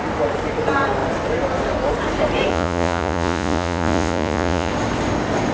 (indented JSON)
{
  "title": "Central railway station, Bologna, Italy - train connections",
  "date": "2012-10-30 15:16:00",
  "description": "A glimpse of modern life hurry: taking a train connection. Jumping off a train in arrival, moving faster trhough the crowd to reach the arriving connection and jumping on the next one in few minutes. A variety of loud sounds here.",
  "latitude": "44.51",
  "longitude": "11.34",
  "altitude": "47",
  "timezone": "Europe/Rome"
}